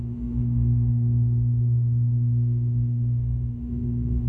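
ATR 72 turboprop (Pratt & Whitney Canada PW127 engine and propeller) running at a steady low power while taxiing, heard from inside the cabin as a loud, even drone with a low hum and a higher tone above it. The level dips slightly twice.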